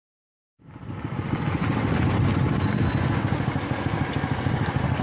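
A motorcycle engine running with a rough, fast-pulsing low rumble. It fades in from silence about a second in and then holds steady.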